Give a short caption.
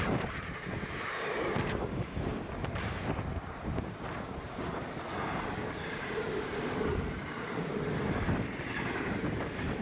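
Container wagons of a freight train rolling past close by: a steady, loud rumble of wheels on rail with irregular clatter and a wavering metallic whine from the wheels.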